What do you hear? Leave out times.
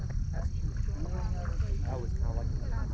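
Indistinct chatter of several people talking across the water, over a steady low rumble of wind on the microphone.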